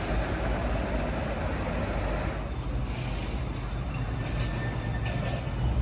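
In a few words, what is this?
traffic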